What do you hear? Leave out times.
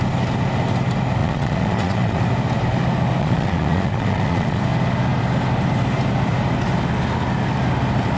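Caterpillar D10N crawler dozer and Cat 631E wheel tractor scraper engines running hard and steady as the dozer push-loads the scraper, a loud, unbroken heavy diesel drone. Both machines are under heavy load.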